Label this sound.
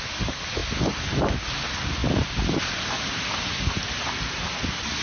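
car, footsteps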